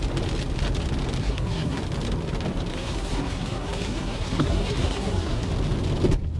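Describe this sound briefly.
Inside a car's cabin on a wet road: the engine drones steadily under a constant hiss of tyres on the wet surface and wind noise.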